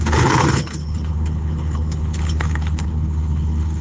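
Kubota mini excavator's diesel engine running steadily under load while its Rockhound 40EX brush-mulcher head grinds into dry brush, with a loud shredding burst for most of the first second. Scattered sharp ticks and clinks follow as chips and sticks are thrown from the head.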